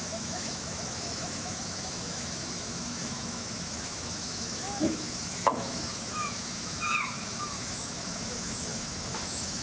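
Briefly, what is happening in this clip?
Steady high-pitched hiss of cicadas under faint, indistinct voices, with a few brief squeals.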